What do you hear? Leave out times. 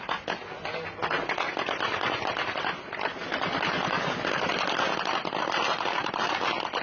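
Heavy gunfire in an armed clash: many shots overlapping in rapid bursts.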